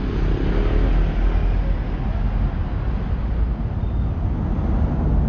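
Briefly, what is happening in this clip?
City road traffic: a steady wash of cars driving along a busy multi-lane street, with a low rumble underneath.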